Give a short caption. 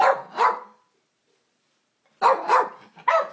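Yorkshire terrier barking over and over, in single barks and quick runs of two to four with short pauses between. The owner wonders whether the bark points to a trachea problem.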